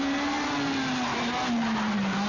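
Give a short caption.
Honda Civic rally car's four-cylinder engine running at high revs as the car passes.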